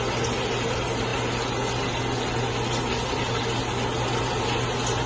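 Steady low mechanical hum with an even hiss beneath it, unchanging throughout.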